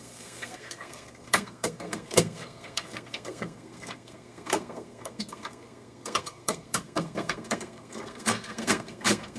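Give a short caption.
Scattered clicks and knocks of metal electrical parts being handled as an outlet cover plate is fitted to a metal box extender on an octagon junction box.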